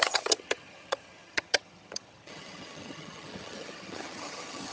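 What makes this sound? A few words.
plastic crushing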